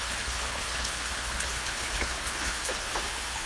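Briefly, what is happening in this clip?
Steady rain falling in a thunderstorm, with many separate drops ticking close by. A few brief low rumbles rise and fade at intervals.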